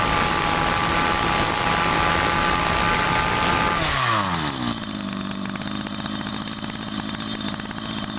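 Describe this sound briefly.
Two-stroke engine of a Maruyama 320 brush cutter with a 38 mm bore.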